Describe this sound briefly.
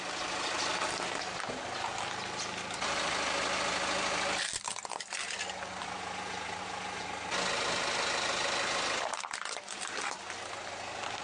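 A car's tyre slowly rolling over and crushing plastic toys, with several short bursts of cracking and crunching over the car's engine running at idle.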